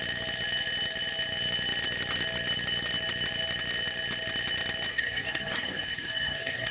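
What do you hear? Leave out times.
Amseco electric fire alarm bell ringing loudly and continuously, its striker hammering the red dome gong.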